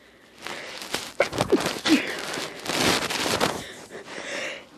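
Repeated sneezing set off by sniffing a flower: short pitched catches of breath, then a loud, noisy sneeze burst about three seconds in, trailing into a fainter breathy hiss.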